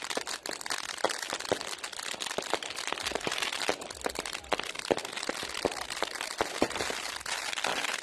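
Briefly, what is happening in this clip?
Fireworks bursting overhead.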